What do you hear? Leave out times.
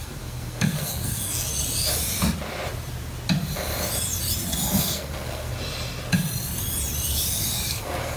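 ESEE-3 knife blade stroked back and forth across a wet Suehiro Debado finishing whetstone, polishing the blade.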